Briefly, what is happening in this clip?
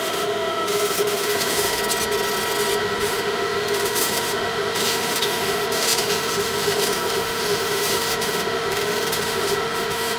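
A door jamb spray gun hissing in short, uneven bursts over a steady hum from the shop air compressor.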